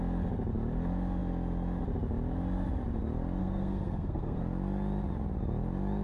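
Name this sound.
ATV engine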